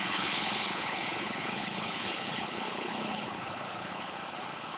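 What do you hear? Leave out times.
Small motorcycle engines passing close by, one after another, over the steady whine of an Airbus A320's jet engines at taxi power.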